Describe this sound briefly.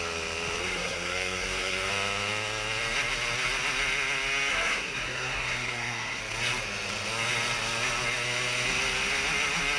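Racing kart engine heard close up from the onboard camera, its pitch climbing as it accelerates down the straights and dropping sharply as the driver lifts for corners, several times over. A steady hiss runs underneath.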